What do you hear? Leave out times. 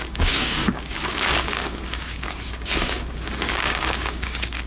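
Hands crumbling crunchy blocks of dyed gym chalk and pressing into loose chalk powder: irregular soft crunches and powdery crackles, some sharper than others. A faint low hum runs underneath.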